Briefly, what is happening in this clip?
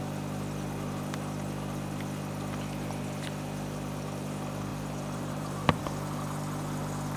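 Aquarium filter running: a steady electric hum with a faint wash of moving water. A few sharp clicks come through it.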